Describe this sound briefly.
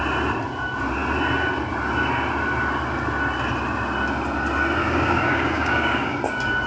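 An XCMG motor grader's diesel engine running as the machine grades the gravel roadbed.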